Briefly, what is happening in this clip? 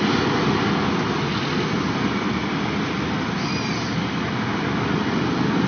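Background road-traffic noise: a steady rushing that swells and fades, as if vehicles were passing.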